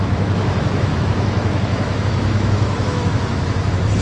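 Steady road traffic noise: a continuous low hum of engines and tyres from passing cars and trucks.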